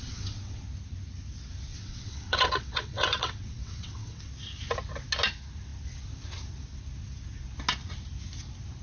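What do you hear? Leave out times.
Scattered metallic clinks and clatters of hand tools and metal fixings being picked up and handled.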